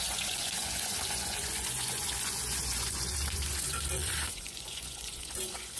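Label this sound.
frying fish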